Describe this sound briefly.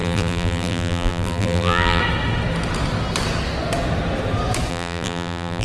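Badminton rally: racket strings striking the shuttlecock as sharp cracks.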